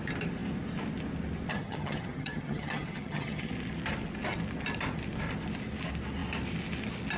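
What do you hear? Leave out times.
Pancake batter sizzling steadily in an oiled non-stick frying pan, with scattered light taps and scrapes of a spatula against the pan.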